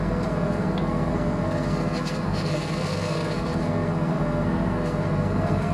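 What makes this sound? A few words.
hydraulic press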